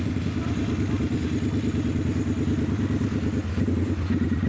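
Motorcycle engine running at a low idle, a steady even pulsing, with a sharp click near the end.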